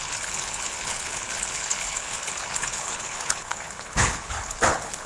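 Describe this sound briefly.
Spaghetti, vegetables and shrimp sizzling in a hot frying pan as they are stirred with a wooden spatula, a steady faint hiss.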